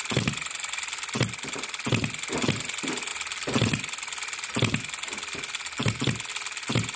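OKMO B01 3.4 cc four-stroke petrol hit-and-miss model engine running, with a sharp bang about every half second to one second at uneven spacing as it fires and misses. Under the bangs runs a steady clatter from the hit-and-miss governor mechanism, which is typically noisy on a new engine's first run.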